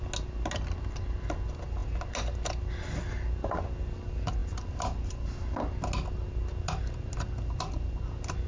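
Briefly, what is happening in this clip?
Small, irregular clicks and taps of metal tweezers and fingers on an iPhone 7 Plus's parts as the repaired logic board is fitted back into its housing, over a steady low hum.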